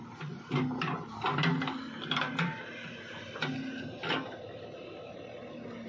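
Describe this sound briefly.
JCB 3DX backhoe loader digging a trench in stony soil: repeated knocks and scrapes of earth and rock against the steel bucket over the machine's diesel engine and hydraulics.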